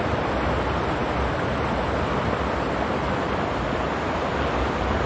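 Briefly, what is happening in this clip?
Water of a rocky stream rushing steadily: an even, unbroken noise.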